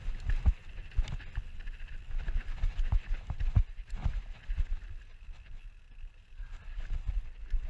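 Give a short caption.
Mountain bike descending a dirt woodland trail.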